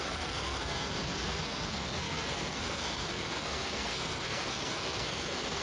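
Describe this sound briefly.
Small waterfall pouring from a stone outlet over rocks into a pond: a steady, unbroken rushing splash of falling water.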